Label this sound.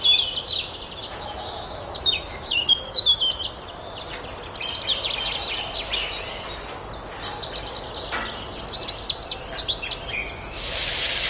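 steak sizzle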